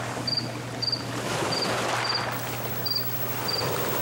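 A cricket chirping faintly and regularly, one short high chirp about every two-thirds of a second, over a low steady hum: night-time background ambience.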